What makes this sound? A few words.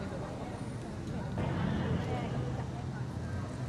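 crowd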